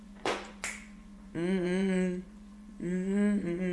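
Two sharp snaps less than half a second apart, then a man humming two long held notes.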